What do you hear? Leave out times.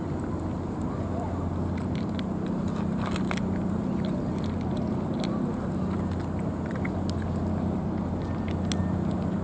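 Cats chewing and licking wet food from foam trays, heard as scattered small clicks, over a steady low background rumble.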